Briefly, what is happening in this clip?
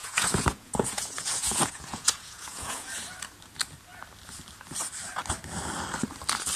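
A sheet of A5 copy paper being folded and creased by hand: scattered rustles, scrapes and short crackles as fingers press and run along the folds and shift the paper on the table.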